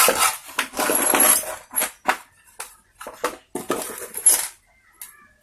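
Small steel valve-train parts clinking and rattling as they are handled at a motorcycle cylinder head during valve spring fitting. A clustered jumble of metallic clinks comes first, then a few single clicks about half a second apart, tapering off near the end.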